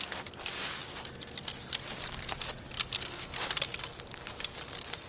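Bundled electric fence netting being handled: the step-in posts knock and rattle against each other and the netting rustles, in many irregular small clicks and clatters.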